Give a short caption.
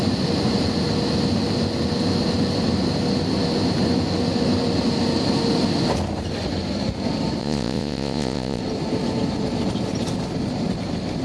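Cabin noise inside an Airbus A320-232 on final approach: the steady rush of its IAE V2500 engines and airflow, with a steady hum.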